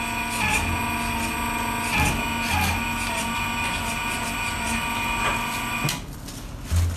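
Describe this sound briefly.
Hydraulic pump of a radio-controlled model excavator running with a steady, multi-tone mechanical whine that shifts slightly as the boom and arm move.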